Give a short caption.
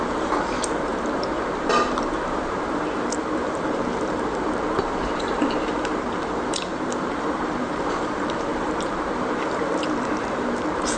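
Eating from a plate of rice and curry: several short clinks of cutlery or fingers against the dishes, spread irregularly, over a steady background hum.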